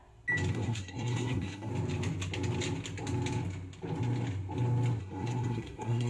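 Whirlpool top-load automatic washing machine starting a cycle: a single short beep from the control panel about half a second in, then the machine's motor working in short rhythmic strokes, a bit under two a second. The run ends in the machine's EC error code.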